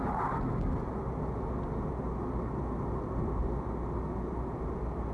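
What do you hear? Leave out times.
Steady rumble of a car driving at about 30 mph, tyre and engine noise heard from inside the cabin.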